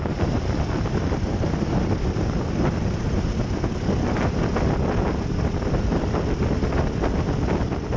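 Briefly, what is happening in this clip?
Racing kart's engine heard onboard, running hard around the circuit with heavy rushing noise.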